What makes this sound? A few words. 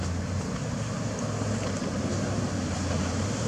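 vehicle engine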